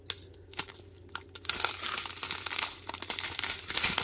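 Small clear plastic zip-top bags of diamond painting rhinestones crinkling as they are handled. A few separate clicks at first, then steady crinkling from about two seconds in.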